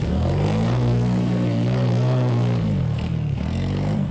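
ATV engine revving hard and loud. It climbs in pitch over the first second, holds high, drops off about three seconds in, then gives a shorter rev near the end.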